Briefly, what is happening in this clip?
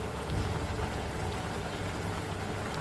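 Steady sizzle of desi chicken pieces cooking in a steel pan, the broth nearly boiled away.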